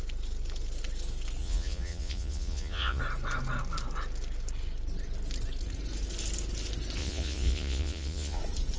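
Water trickling and dripping from the end of a black irrigation hose onto dry soil, over a low steady rumble. A short pulsing high-pitched sound comes about two and a half seconds in.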